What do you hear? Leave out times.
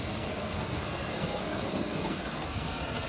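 WashTec EasyWash rollover car wash at work, its green foam brushes spinning and washing over the car as the gantry drives along its rails, making a steady wash of noise.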